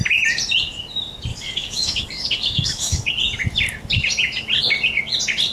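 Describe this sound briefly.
Songbirds singing.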